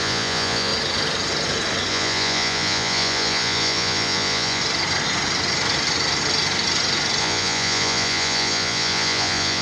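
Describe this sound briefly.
Compressor-driven borehole drilling: a loud, steady rush of compressed air blasting rock dust out of the bore over the running machinery.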